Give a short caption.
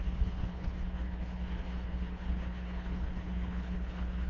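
Steady low mechanical hum and rumble with a light hiss, unchanging and without any distinct calls or knocks.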